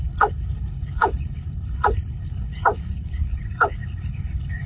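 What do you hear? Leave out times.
Watercock calling.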